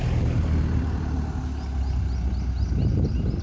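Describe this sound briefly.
Car engines running at low speed close by, the pitch rising and falling as a car edges slowly up and moves on.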